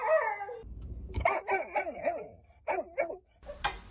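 Yellow Labrador vocalizing: a loud whining call that slides down in pitch, then a run of shorter calls that bend up and down, and another brief pair about three seconds in.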